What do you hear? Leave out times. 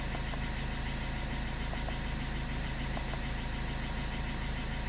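Car engine idling steadily, with a few faint clicks here and there.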